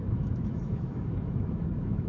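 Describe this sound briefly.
A BMW E39 523i's 2.5-litre straight-six, heard from inside the cabin while driving, over a steady tyre and road rumble.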